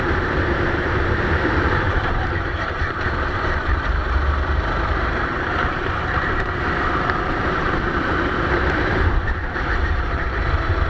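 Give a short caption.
Sodi rental kart's engine running hard on track, heard close up from the kart itself, its pitch rising and falling with the throttle through the corners.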